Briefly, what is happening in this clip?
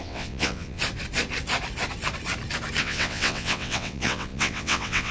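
A small metal trowel scraping and spreading wet cement mortar over a buried PVC pipe.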